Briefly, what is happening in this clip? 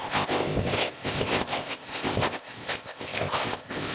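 Irregular rustling and scuffing handling noise from a phone that is being carried or held with its lens covered, with many short scrapes and knocks in quick succession.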